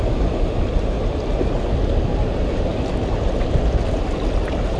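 Steady rush of choppy water washing against a rock jetty, with a low rumble underneath.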